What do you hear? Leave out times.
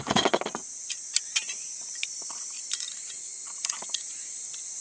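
A blade cutting into dry sticks.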